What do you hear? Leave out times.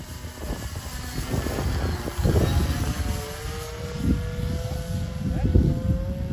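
Radio-controlled model airplane's motor whining as it flies overhead.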